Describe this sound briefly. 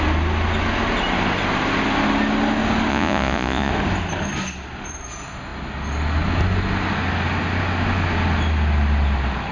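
Diesel engine of a Crane Carrier garbage truck with a Heil rear-loader body, pulling away and revving up and settling several times.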